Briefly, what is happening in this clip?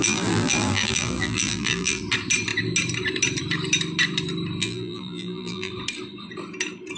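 Metal spoon stirring sugar into water in a small glass bowl to dissolve it, clinking quickly and repeatedly against the glass.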